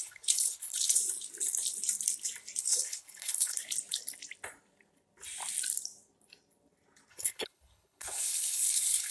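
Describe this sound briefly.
Water running from a Hyco push-button tap into a small ceramic sink and splashing over hands being washed.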